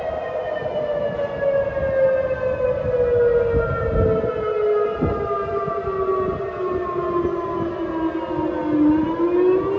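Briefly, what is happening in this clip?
Outdoor tornado warning siren wailing.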